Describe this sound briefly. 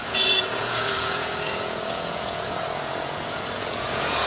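Road traffic passing on a busy street, swelling and fading. A few sharp metal clinks come from a spatula and tongs against the stall's steel shawarma tray.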